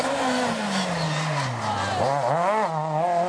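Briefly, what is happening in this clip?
A rally car's engine running hard on the stage.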